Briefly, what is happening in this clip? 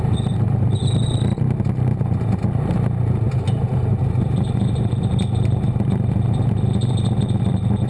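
ATV engine running steadily and loud, heard close up from the machine itself as it climbs and rides a dirt trail.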